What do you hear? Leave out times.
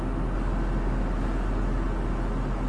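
Diesel railcar's engine idling with a steady low hum, heard inside the driver's cab of the standing train.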